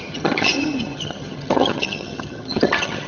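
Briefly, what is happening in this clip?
Tennis rally on a hard court.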